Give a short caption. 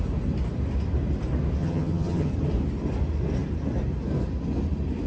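Freight train of open-top hopper cars rolling past at close range: a steady loud rumble of steel wheels on rail, with clicking from the trucks as the cars go by.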